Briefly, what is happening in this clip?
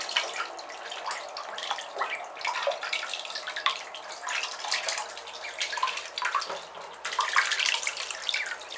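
Shallow bathwater splashing and dripping as Khaki Campbell ducklings paddle and dabble in a bathtub: a dense, irregular patter of small splashes.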